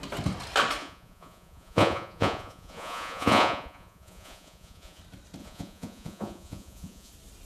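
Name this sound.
shower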